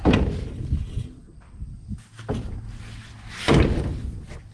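Sheet-metal tractor side panels being set into a tank of water, clunking against the steel bar across it: two loud clunks, one just after the start and one near the end, with a smaller knock between.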